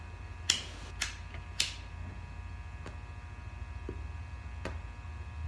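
Butane lighter being clicked three times in quick succession, about half a second apart, to light a cigar, followed by a few fainter ticks, over a steady low hum.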